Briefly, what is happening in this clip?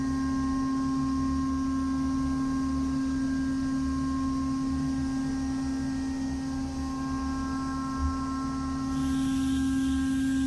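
Brother Speedio W1000Xd2 machining centre milling aluminium with a 3 mm carbide endmill at 16,000 rpm: a steady spindle tone over the hiss of cutting and flood coolant.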